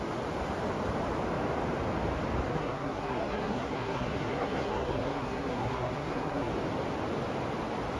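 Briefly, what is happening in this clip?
Ocean surf washing onto a beach.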